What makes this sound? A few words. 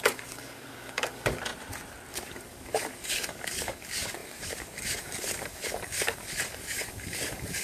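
footsteps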